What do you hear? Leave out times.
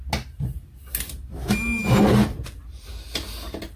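Torque wrench tightening cylinder head bolts on a Yamaha 701 two-stroke engine: irregular ratchet clicks and metal knocks.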